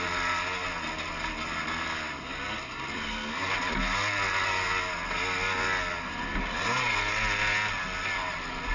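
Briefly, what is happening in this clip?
Dirt bike engine revving up and down as it is ridden over a rough, rocky trail, picked up by a camera mounted on the bike. Several sharp knocks from the bike striking bumps and rocks.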